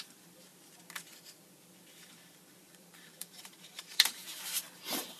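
Sheets of 12x12 designer series paper being handled on a cutting mat: a few light taps and clicks, then paper rustling and sliding twice, about five seconds in, as a sheet is lifted and turned. A faint steady hum runs underneath.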